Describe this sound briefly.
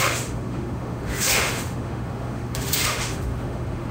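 Brief scraping and rustling as toy cockroaches are set down and slid about on a hard wood-look floor by hand, about four short scrapes, over a low steady hum.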